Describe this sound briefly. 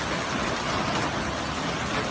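Hail and heavy rain pelting pavement in a loud, steady downpour.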